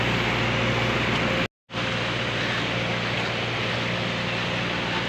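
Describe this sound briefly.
Muddy floodwater rushing over rocks and debris.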